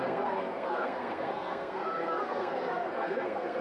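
Crowd chatter: many people talking at once, their voices overlapping into a steady babble with no single voice standing out.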